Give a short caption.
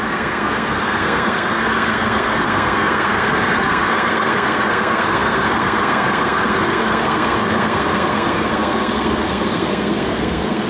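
Barcelona Metro Line 10 automatic train running into an underground station and braking to a stop.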